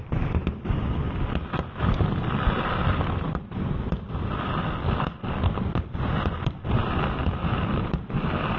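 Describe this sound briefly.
Fireworks display: a dense, continuous barrage of firework bangs with a heavy low rumble.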